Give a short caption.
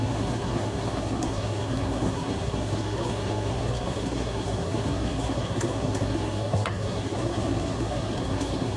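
Steady low mechanical hum of kitchen equipment with a faint high whine.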